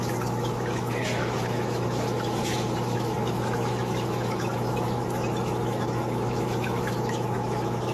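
Aquarium water trickling and bubbling steadily over a low, even hum, with a couple of faint splashes or clicks in the first few seconds.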